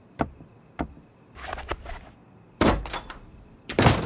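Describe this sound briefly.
A door and footsteps: a few sharp knocks, a brief rattle.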